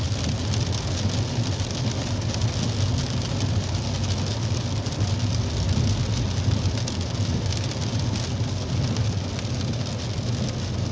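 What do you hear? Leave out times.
Inside a moving car in the rain: a steady low rumble of the engine and tyres on the wet road, with an even hiss of rain and spray.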